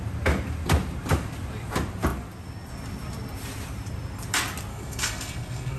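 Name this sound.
car trim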